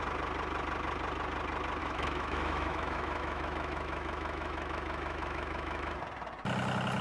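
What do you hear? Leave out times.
Steady engine-like drone of a toy mini tractor.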